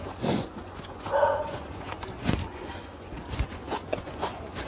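Eating sounds: slurping of instant noodles and sipped soup broth, with chewing and mouth smacks in short, irregular bursts.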